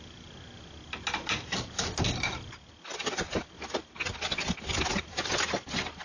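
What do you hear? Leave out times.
Old fireplace bricks being pried loose with a pry bar: irregular clinks, scrapes and knocks of steel on brick and brick on brick as the mortar pops off and bricks drop onto the pile.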